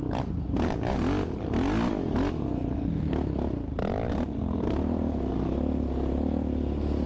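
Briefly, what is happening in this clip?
2019 Yamaha Raptor 700R's single-cylinder four-stroke engine running under throttle on a dirt trail, its pitch rising and falling as it revs, with clattering and scraping knocks over the bumps.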